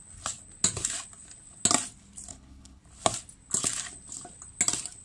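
Metal spoon tossing shredded mango salad in a stainless steel bowl: repeated scrapes and clinks of the spoon against the bowl with the rustle of the wet shreds, roughly once a second.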